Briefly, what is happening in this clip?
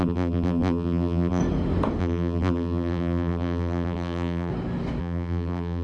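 Commuter train of bilevel coaches passing close by, wheels squealing and clattering on the rails.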